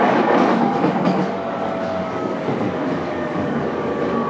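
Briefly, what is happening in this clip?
A JR East E231-series electric commuter train, heard from inside a motor car while running: the traction motors whine in several tones that slowly shift in pitch over the rumble of wheels on rail.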